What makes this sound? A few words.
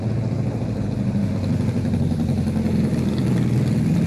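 go-kart engine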